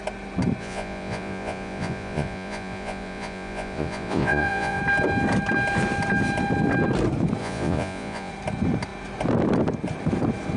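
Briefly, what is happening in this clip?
Car driving on a wet road.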